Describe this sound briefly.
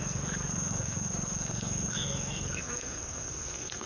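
Steady, high-pitched chorus of insects such as crickets, running without a break.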